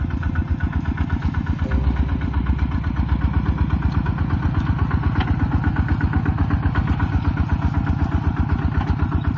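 Kubota RT-120 walking tractor's single-cylinder diesel engine running steadily with a rapid, even chugging while it pulls a disc plough through the soil.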